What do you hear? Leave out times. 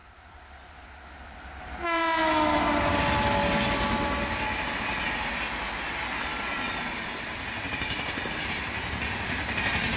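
Indian Railways passenger train approaching and passing at speed.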